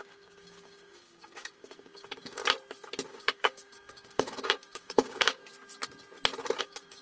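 Unleavened flatbread cooking in a dry, hot non-stick frying pan while a hand pats and turns it: irregular sharp clicks and crackles begin about one and a half seconds in, over a faint steady hum.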